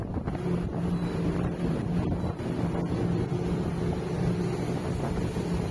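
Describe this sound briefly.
Large ship under way at sea: a steady low engine hum under the rush of sea water along the hull, with wind buffeting the microphone.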